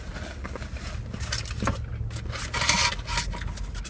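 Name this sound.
paper rustling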